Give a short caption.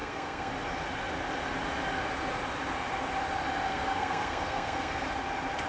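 Running noise inside an Odakyu 5000 series commuter train car: steady wheel-on-rail rumble with some clicking over rail joints.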